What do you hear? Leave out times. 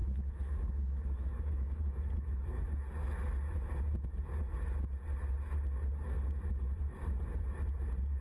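Wind buffeting a handlebar-mounted camera's microphone as a road bike rides at speed: a loud, steady low rumble that never lets up.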